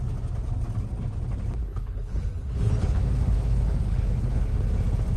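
1955 Mercury M100 pickup's engine pulling the truck along in second gear, a steady low rumble heard from inside the cab. It dips briefly about one and a half seconds in, then gets louder about two and a half seconds in.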